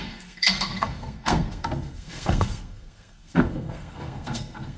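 Pipe wrenches knocking and clanking on black iron gas piping while the gas line is worked loose: a string of irregular sharp metal knocks, a few with a brief ring.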